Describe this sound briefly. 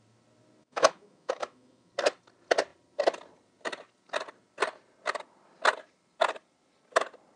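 Chrome sockets being handled and set into a plastic socket tray: a brief rattle of handling.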